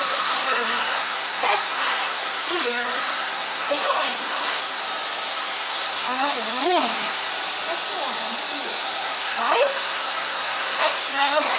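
Handheld hair dryer with a diffuser attachment running steadily while drying wet curly hair: an even rush of blown air with a faint steady whine.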